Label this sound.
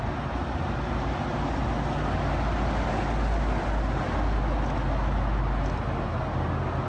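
siren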